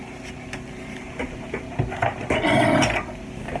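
A few small clicks from a hobby knife and a plastic model part being handled, with one short cough about two and a half seconds in.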